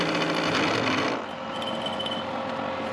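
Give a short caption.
Milling machine running with a steady whine while its cutter machines a 5-degree slope into a clamped workpiece. Louder, harsher stretches of cutting come and go several times as the cutter engages and clears the work.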